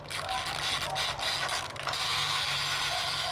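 Battery-operated toy fishing game running: its small motor hums steadily as it turns the ponds of plastic fish, with repeated clicking from the gears and plastic parts.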